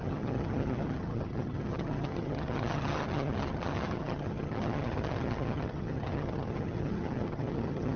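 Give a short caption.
Scooter engine running at a steady cruising speed, its pitch holding constant, with wind rushing over the microphone.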